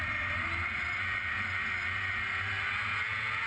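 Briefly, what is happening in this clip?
Sprint car's V8 racing engine running hard on a dirt oval, heard from the cockpit with heavy wind rush.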